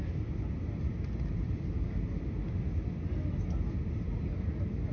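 Jet airliner cabin noise heard from a window seat during descent: a steady low rumble of engines and rushing air.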